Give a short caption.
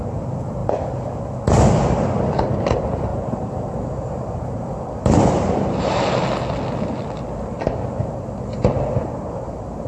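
Aerial fireworks shells bursting in a city display.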